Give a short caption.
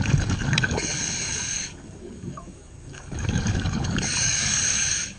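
Scuba diver breathing through a regulator underwater.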